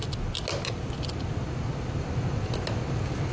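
A few sharp small clicks of a metal wire retaining clip and a flat-blade screwdriver against a fog light housing as the clip is worked into place, the loudest about half a second in, over a steady low hum.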